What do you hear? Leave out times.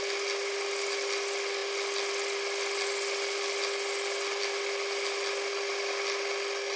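Small benchtop metal lathe running with a steady whine while a hand-held tool grinds into a glass test tube spinning in its chuck, a continuous gritty scraping.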